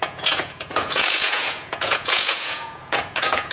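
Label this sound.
impact wrench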